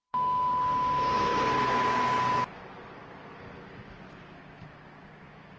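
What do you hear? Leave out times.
Radio alert tone.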